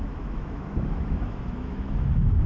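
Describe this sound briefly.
Outdoor town ambience.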